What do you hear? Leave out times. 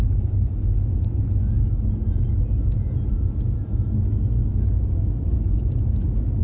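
Steady low rumble of a car driving, heard from inside the cabin: engine and tyre noise on a wet, snowy road, with a few faint scattered ticks.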